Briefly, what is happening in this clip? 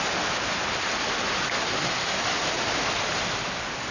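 Outdoor wind and river-water rush on the microphone.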